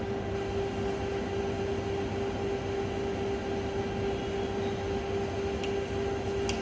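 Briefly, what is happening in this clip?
A steady hum with one constant mid-pitched tone over a low, even hiss, unchanging throughout.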